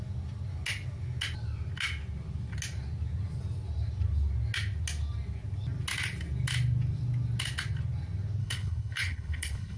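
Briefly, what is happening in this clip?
Motex handheld emboss label maker clicking as its letter wheel is turned and its lever pressed to emboss letters into the plastic tape.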